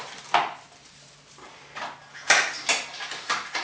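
Small cardboard carton being opened by hand: a few short, sharp crinkles and rustles of card and paper, the first about half a second in and a cluster near the end.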